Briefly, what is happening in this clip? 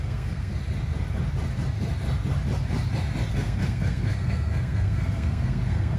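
Loaded coal hopper cars rolling past with a steady low rumble and a rhythmic clickety-clack of wheels over the rail joints.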